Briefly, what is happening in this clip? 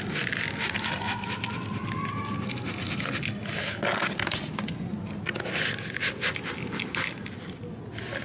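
Gritty potting mix of sand, perlite and cocopeat being handled and pressed down by hand in a small plastic pot: a scraping, crunching rustle.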